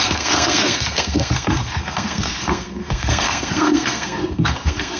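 A cardboard shipping box being opened and its packing handled by hand: irregular knocks, taps and rustles of cardboard and paper.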